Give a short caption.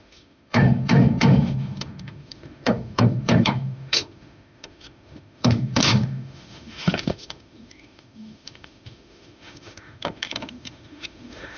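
Steel bar knocking against the tapered roller bearing on a John Deere tractor's front wheel spindle to drive the bearing off: clusters of sharp metallic knocks and clinks, a few strokes at a time, with pauses between.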